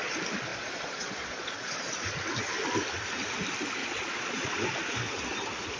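Shallow stream rushing and splashing over stones and boulders, a steady even rush of water.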